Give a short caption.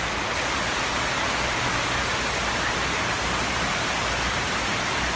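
Floodwater rushing down a concrete drainage channel in a steady loud rush.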